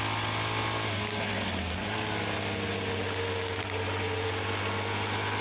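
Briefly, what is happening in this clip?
1972 BMW R75/5's air-cooled 750 cc boxer twin running hard under race conditions, heard from on board with wind rushing over the microphone.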